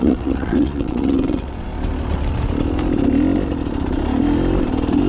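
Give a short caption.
Beta 300 RR two-stroke enduro motorcycle engine on the trail, revved up and dropping back again and again in short surges.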